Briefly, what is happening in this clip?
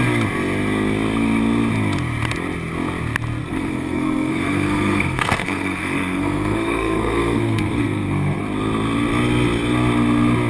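ATV engine running hard and revving up and down as the quad is ridden fast and slid on a dirt trail.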